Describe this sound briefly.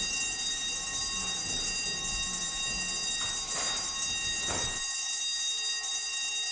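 Electric division bells ringing continuously, a steady high-pitched ring, signalling that a division vote has been called. There are a few faint knocks.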